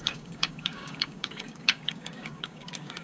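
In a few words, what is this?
wrench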